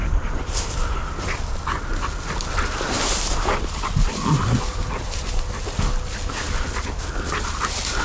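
Hunting dog panting and sniffing as it works for scent close by, with dry grass rustling.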